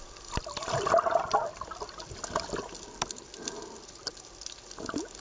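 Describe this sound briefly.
Underwater water noise picked up by the camera.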